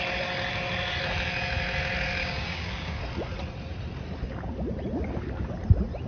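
Pool Blaster Fusion PV10 battery-powered handheld pool vacuum running with a steady motor hum, which fades out about two to three seconds in as the head goes under water. Faint water sounds follow, with a single knock near the end.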